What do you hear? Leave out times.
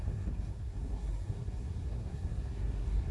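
Car engine and tyre rumble heard from inside the cabin while driving slowly through village streets, a steady low drone.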